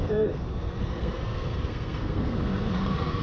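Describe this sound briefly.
Motorcycle engine running with road and wind noise as the bike rides along, a steady low rumble throughout.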